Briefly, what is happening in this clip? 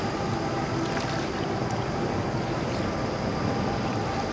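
Inflatable motorboat's outboard engine running steadily, a constant drone with a few held tones, mixed with wind and the sea.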